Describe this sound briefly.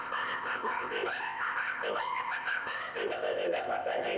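High-pitched recorded laughter played back from a sound-tape montage: a quick run of short rising-and-falling 'ha' notes, several overlapping.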